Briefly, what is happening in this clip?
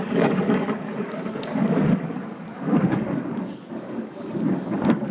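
Thunder rumbling low and uneven, with rain falling and a few sharp crackles.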